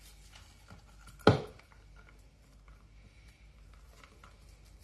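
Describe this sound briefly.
A conure working a wooden puzzle toy: light scratching and tapping of beak and feet on wood.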